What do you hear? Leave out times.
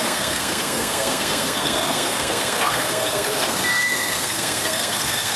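Miniature live-steam locomotives hissing steadily as they stand in steam.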